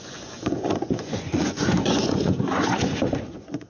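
Close handling noise: rustling with a run of light knocks and scrapes as a hand moves about a plastic cooler, deck carpet and rope in a boat.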